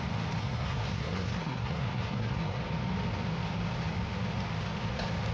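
Chopped green onion sizzling in hot oil in a stainless steel wok as it is stirred, over a steady low rumble.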